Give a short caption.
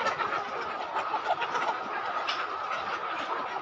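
A large flock of gà hồ chickens, a Đông Tảo and local-breed cross, clucking and calling over one another without pause.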